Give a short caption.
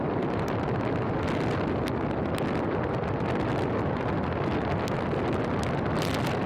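Loud, steady wind rushing over the microphone of a phone held out of the window of a moving car, with sharp crackles of buffeting now and then.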